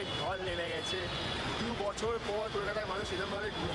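Busy city street crowd: several people talking over the steady noise of passing traffic and buses.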